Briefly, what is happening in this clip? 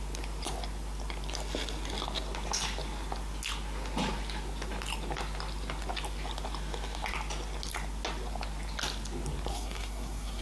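A person biting into and chewing a raspberry tartlet with a pastry shell and cream topping: scattered small crackles and mouth clicks over a faint steady hum.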